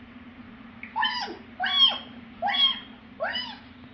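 African grey parrot giving four short calls, about one every 0.8 s, each rising and then falling in pitch.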